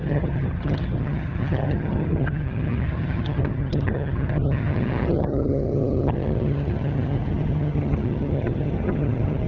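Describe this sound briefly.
Whitewater rushing and churning around a kayak running a creek rapid, with a heavy low rumble from water and wind buffeting the microphone. A few sharp splashes of paddle strokes cut through.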